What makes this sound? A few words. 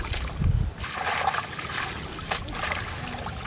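water splashing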